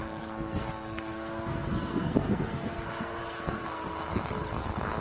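The 26 cc two-stroke petrol engine (CRRC Pro GF26i) of a quarter-scale Yak 54 model aeroplane runs steadily at a fairly even pitch while the plane flies. Wind gusts on the microphone, strongest about two seconds in.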